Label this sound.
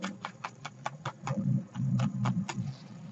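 paintbrush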